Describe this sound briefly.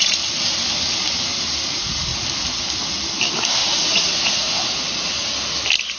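Thick beef steaks sizzling steadily on a hot grill plate.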